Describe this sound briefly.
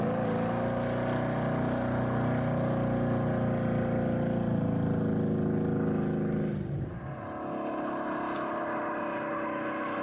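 Station wagon's engine revving hard through a burnout, its rear tyres spinning and squealing in the smoke.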